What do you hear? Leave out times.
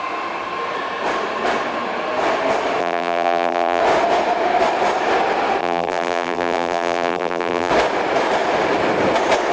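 An 81-723.1 metro train departing.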